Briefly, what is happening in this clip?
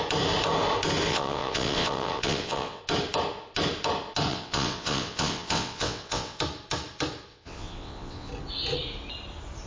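Hammer striking a steel pin punch to drive rusted pins out of an old stapler clamped in a bench vise: fast runs of sharp metallic blows.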